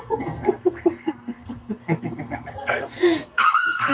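People laughing in a quick run of short pulses, followed near the end by a louder, higher-pitched burst of voice.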